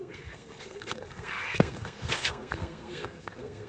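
Indistinct voices of people talking in a busy waiting room, with footsteps; a sharp knock about two seconds in is the loudest sound, followed by a brief rustle.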